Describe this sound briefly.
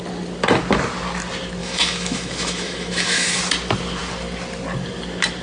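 Soft eating sounds over a faint steady hum.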